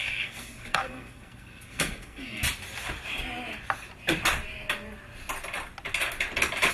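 Scattered clicks and knocks from a front door's keypad deadbolt and handle being worked, with crutches bumping, and a louder clatter near the end.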